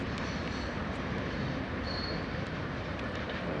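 Mixed freight train's cars rolling along the rails, a steady rumble of wheels on track, with a brief faint high wheel squeal about two seconds in.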